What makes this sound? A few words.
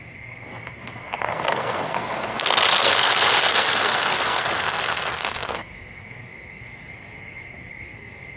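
crackling noise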